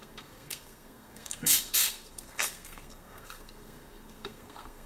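Shells of cooked red shrimp cracking and crackling as they are peeled by hand, then chewing close to the microphone. There are a few short sharp crunches, the loudest about two seconds in.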